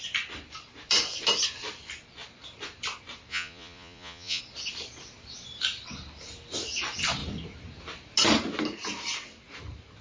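Metal spoons clinking and scraping against a stainless steel bowl and plastic bowls, mixed with the mouth sounds of people eating. The clicks come irregularly, with two sharper, louder clinks about a second in and near the end.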